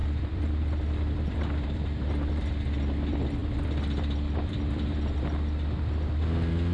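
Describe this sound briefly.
Side-by-side UTV engine running steadily while driving a dirt trail, its pitch stepping up and down a few times with the throttle.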